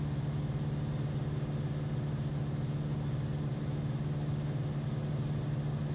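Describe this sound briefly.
A small aircraft's engine drones loudly and steadily, heard from inside the cabin in flight, with a deep hum.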